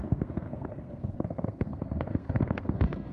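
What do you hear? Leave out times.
Many fireworks going off at once: a dense, unbroken barrage of bangs and crackles with no pauses.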